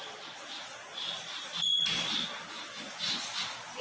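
Chalk scratching on a blackboard as words are written by hand. A short, high squeak stands out about two seconds in.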